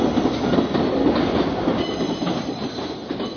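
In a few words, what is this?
freight train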